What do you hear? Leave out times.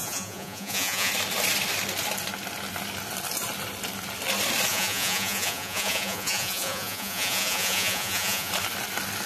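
Freshwater snails in their shells tipped into a hot kadhai of fried onion and tomato.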